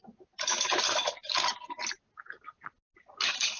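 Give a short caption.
Crab legs being handled and dropped into a pot: hard shells clattering and crackling against each other and the pot's rim in a series of short, irregular bursts.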